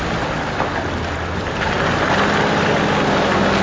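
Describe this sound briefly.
A 4WD ute's engine running at low revs as it crawls down a muddy track, with tyres squelching and splashing through mud and puddles; it grows gradually louder as it comes closer.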